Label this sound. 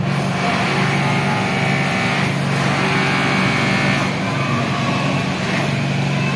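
vehicle engine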